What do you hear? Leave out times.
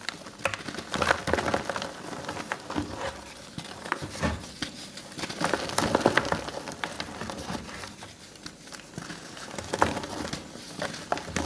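Paint-coated blocks of reformed gym chalk being crushed and crumbled in bare hands.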